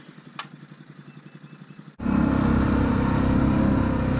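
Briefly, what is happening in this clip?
Small gasoline-engine water pump being started with a few sharp pulls.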